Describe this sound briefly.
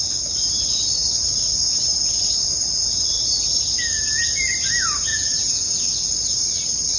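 Steady high-pitched drone of forest insects.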